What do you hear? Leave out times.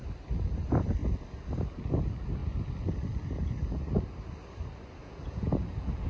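Wind buffeting the microphone in irregular gusts, a low rumbling noise that surges several times.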